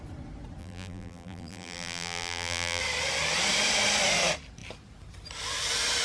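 Cordless drill driving 3/4-inch wood screws through a steel strap hinge into half-inch plywood, without pilot holes. The motor whine builds and wavers as each screw bites and stops about four and a half seconds in, then a second screw is driven a second later.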